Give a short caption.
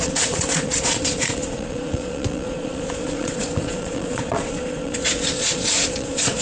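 Kitchen knife cutting through salted napa cabbage leaves.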